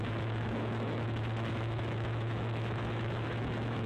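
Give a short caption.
Electric motor and propeller of a Dynam Super Cub RC model plane in flight, heard from on board: a steady low drone over a loud rush of air.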